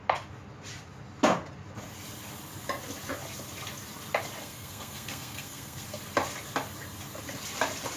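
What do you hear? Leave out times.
Kitchen knife cutting tomatoes on a plastic cutting board: irregular knocks of the blade on the board. Later the tomato pieces are scraped off the board onto a plate and the board is shifted on the counter.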